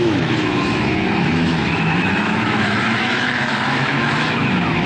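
Engines of several junk cars running and revving together in a short-track race. Their pitches rise and fall over one another as they throttle through a turn.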